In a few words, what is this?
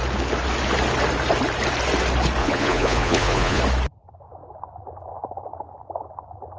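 underwater water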